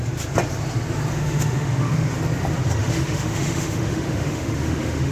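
A steady low mechanical rumble, like a machine running, with a few faint sharp clicks over it, the clearest one a little under half a second in.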